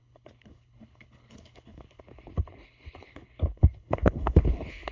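Hands handling small toys and a miniature wooden cabinet: light clicks, taps and knocks with some rustling, sparse at first and busier and louder from about three and a half seconds in.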